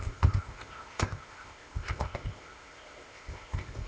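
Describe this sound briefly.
Computer keyboard typing in scattered bursts of clicks and dull desk taps.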